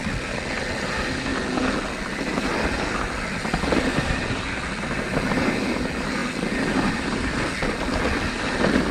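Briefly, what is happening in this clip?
Mountain bike riding down a rocky dirt singletrack: tyres rumbling over dirt and stones and the bike rattling, with wind rushing on the microphone.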